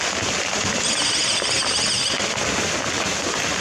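Bicycle tyres rolling and crunching over a loose gravel road, with scattered small clicks of stones. About a second in, a high-pitched buzz lasts for about a second.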